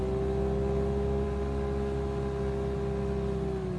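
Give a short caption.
Tiller-steered outboard motor pushing a small aluminium boat, running steadily at speed.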